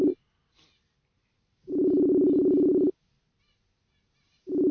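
Outgoing phone call ringing while waiting for an answer: a steady two-tone ring just over a second long, repeating about every three seconds. The first ring ends just after the start, a full ring follows about two seconds in, and another begins near the end.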